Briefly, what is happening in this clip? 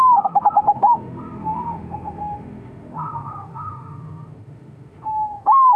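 Zebra doves (perkutut) cooing.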